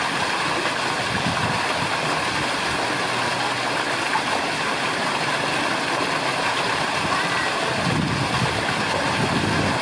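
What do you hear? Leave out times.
Steady rushing background noise.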